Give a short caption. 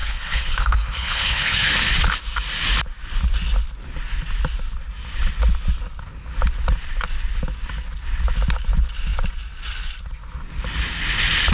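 Skis running fast downhill over snow, with wind buffeting the microphone as a constant low rumble.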